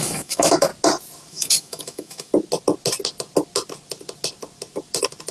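Typing on a computer keyboard: a steady run of irregular light key clicks, a few a second, after a brief rustle at the start.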